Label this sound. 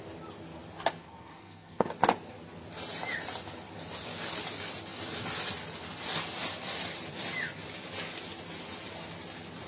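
plastic bag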